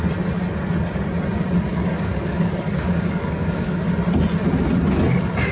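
A steady low mechanical hum runs under the handling of diced ham being tipped into a large stainless steel pot and stirred with a wooden spoon, with one sharp knock about two-thirds of the way in.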